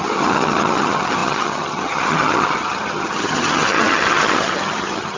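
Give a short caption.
Sea waves washing onto a rocky shore.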